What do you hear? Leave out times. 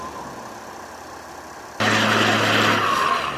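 Amphibious Combat Vehicle swimming: a steady engine hum over the hiss of water churned up at its stern. The sound fades off.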